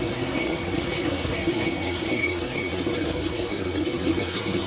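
Steady jet aircraft noise on the apron: a constant low drone with a thin, high whine held at one pitch.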